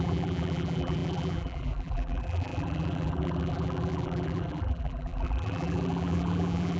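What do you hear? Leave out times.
Off-road vehicle engine revving up and dropping back several times.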